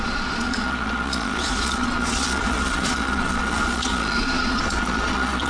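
People chewing bites of a protein bar with a rice-crisp centre: soft, wet chewing with a few faint crunches, over a steady low hum.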